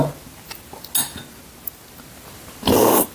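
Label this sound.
slurping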